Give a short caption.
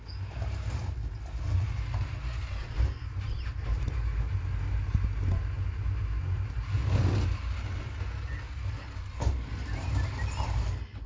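A voice-command toy R2-D2 robot's electric drive motors whirring steadily as it turns around and rolls across the floor, obeying a "turn around" command.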